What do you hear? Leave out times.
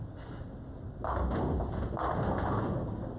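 A bowling ball thuds onto the lane at release.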